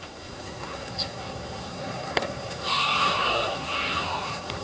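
Two drawn-out, pitched animal calls in quick succession about three seconds in, the first lasting under a second and the second a little shorter, over faint background noise. A short high chirp and a sharp click come before them.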